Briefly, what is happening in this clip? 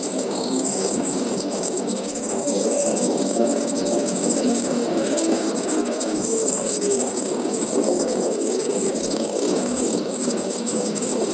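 Rapid, repeated bird chirping over a low rumble.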